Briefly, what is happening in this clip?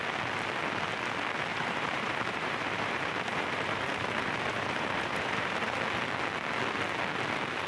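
Torrential rain pouring steadily, an even hiss.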